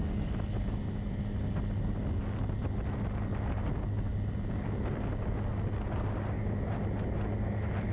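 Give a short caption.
Motorcycle engine running at a steady cruising speed, heard from the rider's seat, under a constant rush of wind and road noise.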